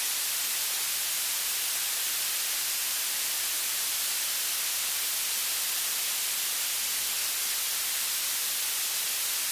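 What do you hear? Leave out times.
Steady hiss of static, strongest in the high end, with nothing else standing out: recording noise with no sound events.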